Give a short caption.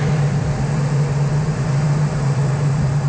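Cockpit noise of a Eurofighter Typhoon in aerobatic display flight: a loud, steady rush of airflow and twin EJ200 turbofan engine noise over a low hum.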